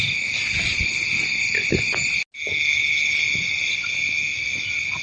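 Steady chorus of night insects such as crickets, a constant high-pitched trilling hum. A couple of faint taps come just before the sound drops out for an instant about two seconds in.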